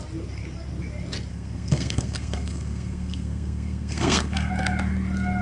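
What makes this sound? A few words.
rooster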